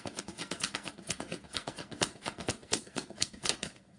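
Tarot deck being shuffled by hand: a rapid run of card clicks, about seven a second, that stops shortly before the end.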